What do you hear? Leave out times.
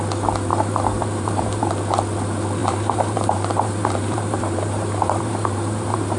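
Rabbits chewing and rooting through hay in a bowl: a quick, uneven run of faint crunching clicks, over a steady low hum.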